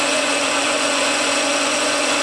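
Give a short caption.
Metal lathe running steadily, with a constant machine hum and whine, while its cutting tool turns a metal bearing cap.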